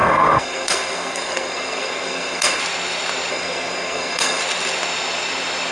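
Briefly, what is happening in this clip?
TIG welding torch tack-welding small scrap-metal pieces.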